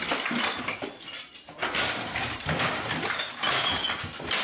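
A continuous run of clinking, crashing clatter, like glass breaking and hard pieces falling, with many sharp strokes and brief high rings.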